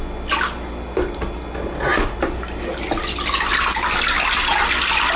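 Water in a spin-mop bucket: a microfiber mop head sloshed in the water with a few short splashes. Then, for the last few seconds, a steady stream of water pours and drips off the lifted mop head back into the bucket.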